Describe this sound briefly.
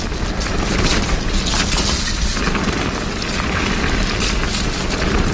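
Mountain bike riding fast down a wet dirt trail: a steady rush of tyre noise on the wet ground with frequent clicks and rattles from the bike.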